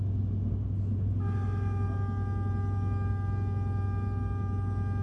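Diesel light rail car running with a steady low rumble, heard from inside the passenger car. About one and a half seconds in, the train's horn sounds and holds one long steady note to the end.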